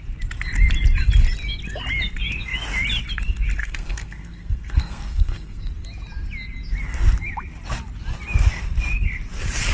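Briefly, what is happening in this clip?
Small birds chirping and twittering in quick, repeated phrases, over a low rumble on the microphone.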